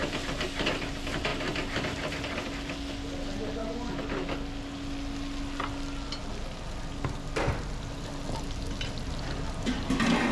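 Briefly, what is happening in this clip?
Food sizzling as it fries, with a steady low hum under it and a few sharp knocks.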